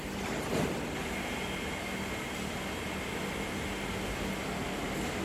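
Steady hum and rumble of an SMRT MRT train standing at the station platform, with a constant low drone. A short knock about a second in.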